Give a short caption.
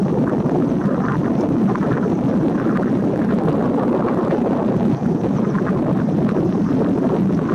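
Wind buffeting the microphone: a loud, steady low rumble with no bird calls standing out.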